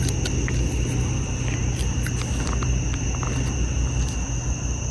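Night insects trilling in a steady, unbroken high-pitched chorus, with a few faint small clicks over it.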